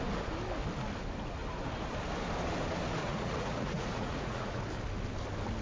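Small Black Sea waves lapping on a pebble shore, one wash swelling about three seconds in, with some wind on the microphone.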